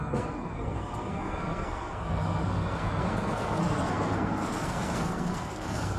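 Steady background noise of road traffic, with no single sound standing out.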